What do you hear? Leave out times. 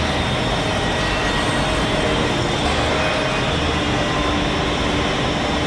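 Loud, steady industrial noise of a slaughterhouse processing line: a dense wash of machine rumble and hiss with a few faint humming tones, unchanging throughout.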